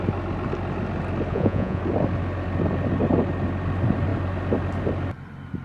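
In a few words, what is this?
tractor engine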